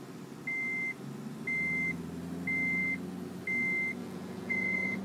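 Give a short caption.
Engine and road noise inside a moving car, the engine note slowly rising.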